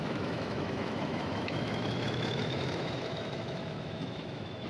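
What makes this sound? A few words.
train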